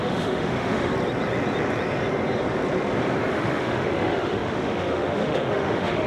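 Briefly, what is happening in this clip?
Constant rushing outdoor noise.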